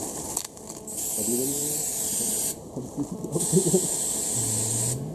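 Aerosol can of wound-treatment spray hissing in two long bursts of about a second and a half each, with a couple of short squirts before them.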